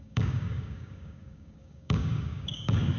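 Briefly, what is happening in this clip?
Basketball bouncing on a hardwood gym floor, three separate bounces, each ringing on in the echo of the gym.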